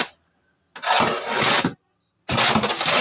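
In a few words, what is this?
engine, wheelbarrow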